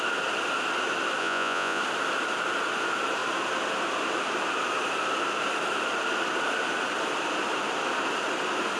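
R179 subway car running along the track, heard from inside the car: a steady rush of wheel and rail noise with a faint held whine that dips slightly in pitch midway and rises again.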